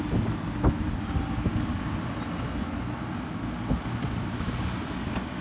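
Diesel engine of a JCB 3DX backhoe loader running steadily under load as its front bucket pushes dirt, with a couple of sharp knocks, about one second and four seconds in.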